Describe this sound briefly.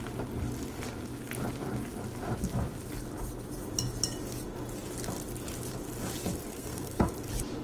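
Metal whisk and utensils stirring brownie batter in a glass mixing bowl, with scraping and sharp clinks against the glass.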